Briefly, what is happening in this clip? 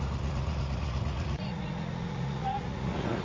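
Off-road race vehicle engines idling steadily.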